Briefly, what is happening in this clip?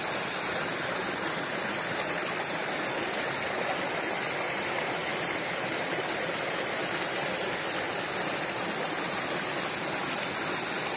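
Shallow mountain stream rushing over rocks.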